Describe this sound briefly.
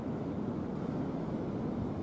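Steady rushing outdoor noise, even throughout, with no distinct sounds standing out.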